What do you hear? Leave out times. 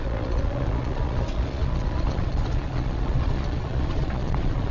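Semi-truck engine running low and steady as the truck rolls slowly across a gravel yard, heard from inside the cab, with tyre noise on the gravel.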